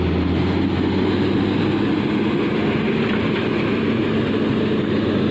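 JCB wheel loader's diesel engine running loud and steady at close range as the loader drives over the muddy road; its lowest rumble eases a little about half a second in.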